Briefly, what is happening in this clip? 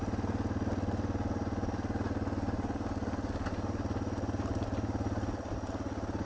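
Suzuki DR650's single-cylinder four-stroke engine running at steady low revs as the motorcycle picks its way slowly along a rough track of jagged rock, with the tyres crunching over stones.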